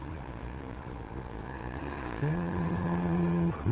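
A man's sung note held out and stopping a moment in, then steady low background noise for a couple of seconds, before he takes up another low note and holds it steadily.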